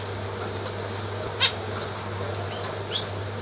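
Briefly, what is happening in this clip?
Zebra finches calling: a few short, sharp calls.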